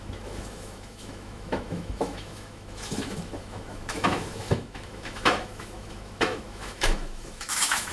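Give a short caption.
Kitchen clatter: dishes, bowls and utensils clinking and knocking on a counter, with knife strokes on a cutting board as a lime is sliced.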